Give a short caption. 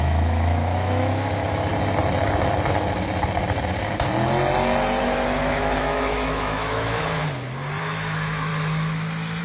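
Twin-turbocharged Pro Line 481X V8 of a 1970 Ford Falcon XW drag car running loud, its pitch rising in several glides as it accelerates.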